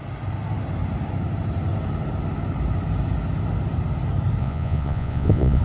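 Approaching diesel train, its locomotive giving a steady low rumble, with a grade crossing bell ringing faintly and evenly over it. A few gusts of wind hit the microphone about five seconds in.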